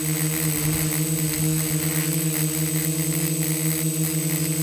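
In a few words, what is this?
quadcopter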